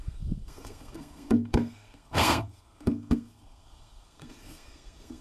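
Handling noise from a small plastic diesel tank being wiped down and lifted off a diamond-plate tailgate: four sharp knocks, a pair about one and a half seconds in and another pair about a second and a half later, with a short rushing scrape between them.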